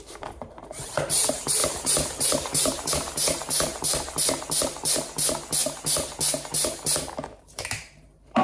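A hand balloon pump is worked in quick strokes, each stroke a hiss of air pushed into the balloon, about three a second for some six seconds before stopping. Near the end comes a short rubbing sound as the balloon is handled.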